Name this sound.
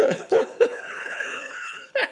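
laughter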